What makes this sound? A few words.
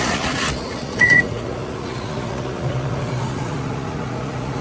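microwave oven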